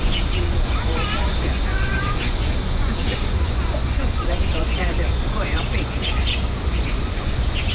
瑠公圳水源池, National Taiwan University - Bird sounds
Bird sounds, Ecological pool, In the university
Da’an District, Taipei City, Taiwan, February 2016